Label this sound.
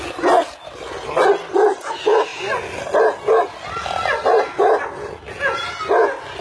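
dog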